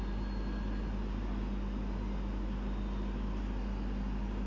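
A steady low hum with a faint even hiss, unchanging throughout, with no distinct event.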